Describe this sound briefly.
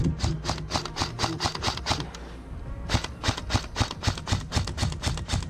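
Airsoft gunfire.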